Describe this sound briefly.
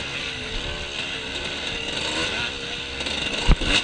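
Off-road dirt bike engine running hard, its revs rising and falling constantly as the rider works the throttle over the course, with a few sharp knocks along the way.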